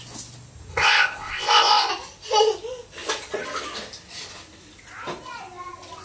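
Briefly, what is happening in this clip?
Water splashing and pouring from a plastic dipper onto a tiled bathroom floor, in a small echoing room, with a young child's voice calling out in between.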